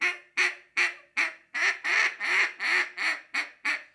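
Double-reed mallard duck call (Power Calls Jolt DR, a molded J-frame call) blown in a run of about a dozen quacks, roughly three a second, building louder toward the middle and tapering off. It shows the call's bottom end for finesse calling.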